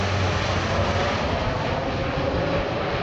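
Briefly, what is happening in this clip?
Lockheed Martin C-130J Hercules flying overhead, its four Rolls-Royce AE 2100 turboprops and six-bladed propellers giving a steady deep drone.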